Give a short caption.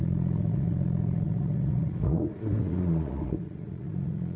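BMW 128i 3.0-litre inline-six heard straight from its twin tailpipes with the muffler deleted.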